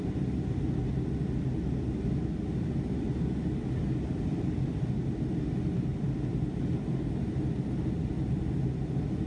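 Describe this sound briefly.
Steady low roar of a Boeing 757-200's engines and airflow heard inside the cabin over the wing during the climb after takeoff, with a constant low hum running under it.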